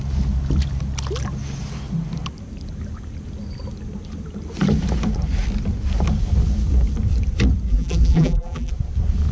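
Wind buffeting the microphone on a fishing kayak, a heavy uneven rumble that gets louder a little past halfway. Scattered clicks and knocks from the kayak and fishing tackle come through it.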